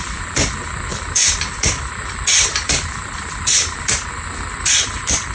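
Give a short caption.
Aerosol spray-paint can sputtering white paint in short spurts to fleck stars onto the painting.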